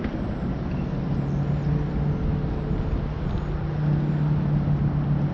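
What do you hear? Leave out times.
Road traffic on an overhead concrete bridge.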